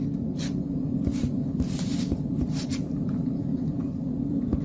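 Knife splitting scallion stalks lengthwise on a bamboo cutting board: light, scratchy slicing strokes about every half second for the first three seconds, over a steady low hum.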